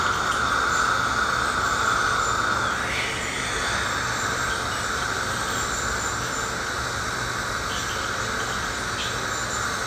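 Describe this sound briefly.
Woodpecker ultrasonic scaler working against heavy tartar on the teeth: a steady high-pitched whine with the hiss of its water spray.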